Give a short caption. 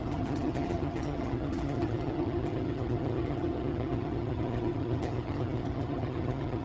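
Tobu 6050-series electric train running at a steady speed, heard from inside the car behind the driver's cab. Its steady hum from the TM-63 traction motors and gearing holds one pitch under the rumble of the rails, with the car's loose doors rattling and clicking.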